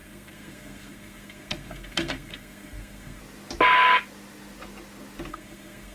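Harvard 420M CB radio's loudspeaker briefly passing a received signal as the squelch opens: a steady tone with hiss for about half a second about three and a half seconds in, cut off sharply as the squelch closes again. A few faint clicks come before it.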